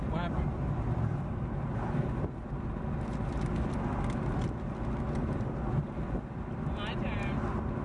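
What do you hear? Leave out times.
Steady low rumble of road and engine noise inside a moving car's cabin.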